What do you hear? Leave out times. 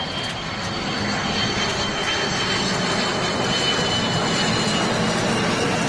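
Jet airliner on final approach to land.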